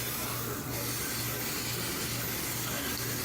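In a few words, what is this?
aerosol spray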